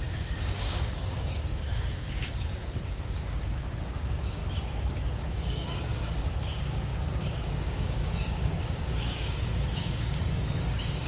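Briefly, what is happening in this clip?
A forest insect chorus, a steady high-pitched trill, over a low steady rumble.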